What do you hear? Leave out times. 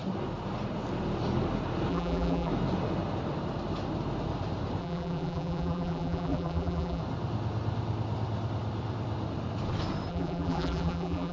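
Running sound of a 2001 Hino KL-HU2PMEA city bus heard on board: its diesel engine pulling and easing off, its note rising and falling as the manual gearbox is shifted.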